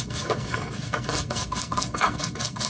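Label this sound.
toothbrush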